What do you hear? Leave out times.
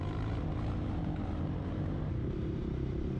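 Dirt bike engines running at road speed during wheelies, the throttle rising and falling so the engine note shifts up and down.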